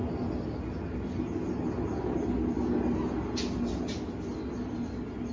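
Steady low rumble with a faint hum in it, a few soft clicks about three and a half seconds in, and the rumble dropping away near the end.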